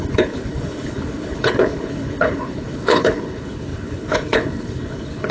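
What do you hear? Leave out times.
Sharp metal-on-metal clinks, each ringing briefly.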